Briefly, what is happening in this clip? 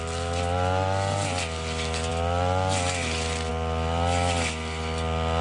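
Ryu backpack brush cutter engine running at high speed while cutting thick, tall grass.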